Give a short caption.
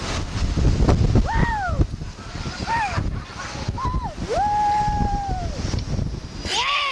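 Two kids screaming and shrieking on a Slingshot ride: a string of short cries that rise and fall in pitch.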